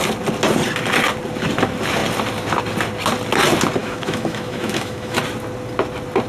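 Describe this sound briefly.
Packing tape on a cardboard box being picked at and cut with scissors: a long run of irregular sharp clicks, snips and crackles of tape and cardboard.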